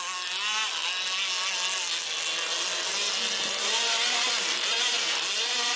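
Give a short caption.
Small gas-powered two-stroke engines of RC speedboats running at high revs. Their high buzzing pitch rises and falls again and again as the boats pass and turn.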